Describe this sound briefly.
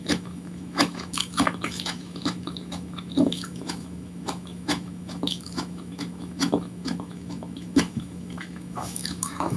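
A person chewing food, heard faintly as irregular soft mouth clicks, over a steady low hum.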